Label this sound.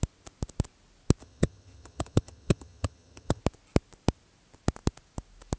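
clicks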